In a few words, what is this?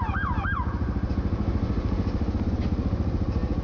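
siren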